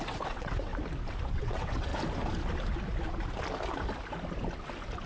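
Wind rumbling on the microphone with water lapping against a plastic kayak hull, and two short sharp noises about two seconds apart.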